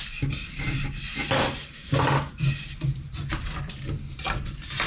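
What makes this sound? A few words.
hand plane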